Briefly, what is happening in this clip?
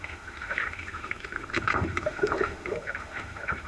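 Water lapping, trickling and splashing against the nose of a stand-up paddleboard as it glides through calm river water.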